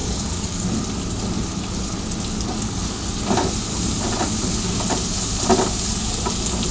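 Ginger-garlic-chilli paste and capsicum sizzling steadily in hot oil in a frying pan, with a few short knocks of a stirring utensil against the pan around the middle.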